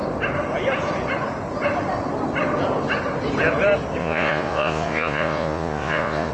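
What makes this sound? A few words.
dog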